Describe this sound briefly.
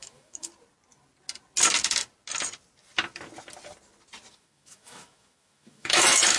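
Handling noise from a desktop motherboard being moved about by hand.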